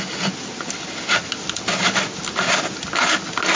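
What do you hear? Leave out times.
Amber plastic lens cover of an LED strobe beacon being unscrewed from its base by hand.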